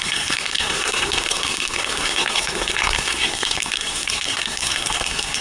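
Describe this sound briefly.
Underwater reef ambience heard through a camera's waterproof housing: a dense, continuous crackle of small sharp clicks over a faint water hiss.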